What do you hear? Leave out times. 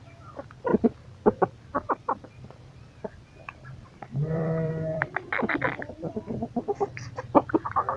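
Aseel chickens clucking.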